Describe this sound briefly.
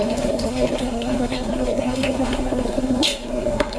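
Eating sounds of king crab claws being picked apart: wet squishing and chewing with many small irregular clicks and cracks of shell, over a steady hum.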